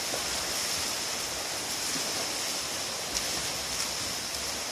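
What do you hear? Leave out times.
Swimmers' backstroke arm strokes and kicks splashing, a steady wash of water noise.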